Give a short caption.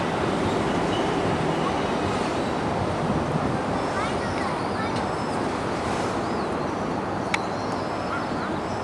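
Steady rolling noise of a rake of 203 series electric multiple unit cars hauled unpowered by a locomotive, their wheels running over the rails.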